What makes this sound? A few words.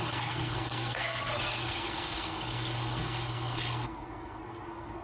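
chopping and frying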